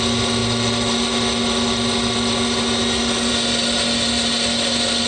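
Brown & Sharpe Micromaster 618 surface grinder running with its spindle and hydraulic pump on and the wheel spinning free, not cutting: a steady hum with a constant low tone.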